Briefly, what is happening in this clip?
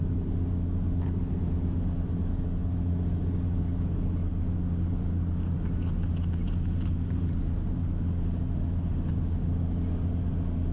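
Peterbilt truck's diesel engine droning steadily while driving, with a faint high whine that rises and falls in pitch a few times.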